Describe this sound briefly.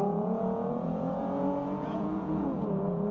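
Two cars accelerating hard in a street race, their engines revving up and climbing steadily in pitch.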